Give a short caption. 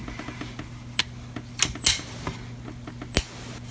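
Metal-on-metal handling of a Smith & Wesson pre-Model 27 revolver.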